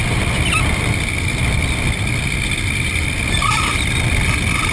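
Small motorboat's engine running at low speed, a steady low rumble.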